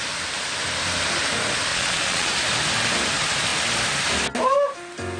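Small waterfall pouring into a rock pool, a steady rushing hiss. It breaks off suddenly about four and a half seconds in, and a man's voice is heard after it.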